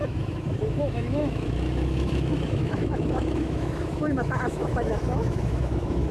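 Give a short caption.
Small motorcycle engine running steadily under way, a continuous low rumble, with people's voices talking over it at times.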